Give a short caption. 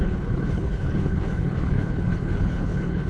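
Cruiser motorcycle engine pulling away and accelerating, its pitch rising.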